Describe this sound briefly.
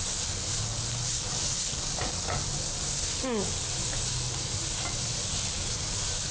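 Sliced onion, capsicum and green chillies sautéing in a little hot oil in a nonstick frying pan, a steady sizzle, stirred and scraped with a wooden spatula with a few light scrapes and taps.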